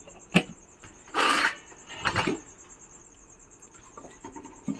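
Steel ladle clinking and scraping against a frying pan while scooping chicken curry out: a couple of sharp knocks at the start, two short scraping rubs in the middle, and another clink near the end.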